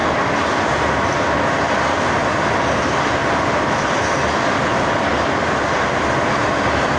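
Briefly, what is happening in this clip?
Wire drawing machinery running steadily and loudly as wire feeds onto a coil, with a constant industrial drone.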